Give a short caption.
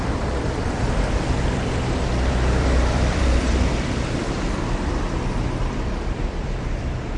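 Road traffic on rain-wet tarmac: engines and the hiss of tyres on the wet road.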